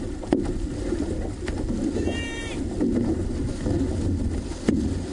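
Outrigger canoe (OC-6) under paddle: steady rumble of water and wind on the hull-mounted microphone, with a few sharp knocks. A short high-pitched call sounds once about two seconds in.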